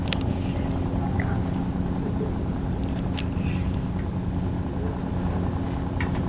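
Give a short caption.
A steady low engine hum that runs evenly throughout, with a few faint sharp clicks over it.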